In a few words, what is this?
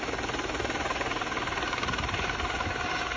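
helicopter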